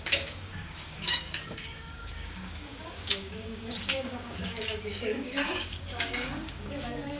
Adama Mickiewicza 1 street, Srem - secondhand shop
(binaural, please use headphones) recorded in a small shop with secondhand clothes. customers sliding plastic hangers with clothes, looking for a piece of clothing they like. small radio playing by the entrance, traffic noise from the street. (Roland r-07 + Luhd PM-01)